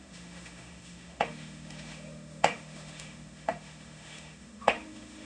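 Chef's knife slicing a tomato, the blade knocking on a hard cutting board four times at about one-second intervals.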